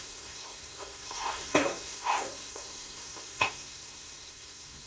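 Butter sizzling steadily as it melts and bubbles in a hot pan, with a few short scrapes and taps of a steel spoon spreading it across the pan about halfway through.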